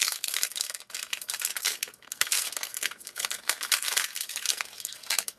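Foil packet of a printer ink cartridge being torn open and crinkled by hand: a dense crackling that fades out near the end.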